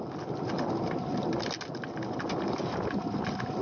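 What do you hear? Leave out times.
A small fishing boat's engine running steadily at idle, with irregular knocks and clatter as a freshly caught black bream is handled over a plastic bucket.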